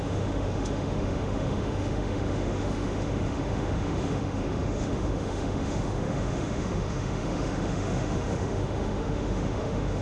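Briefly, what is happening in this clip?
Wirtgen asphalt milling machine running steadily under load: the diesel engine and the cutting drum grinding off an asphalt curb, in a constant, even din.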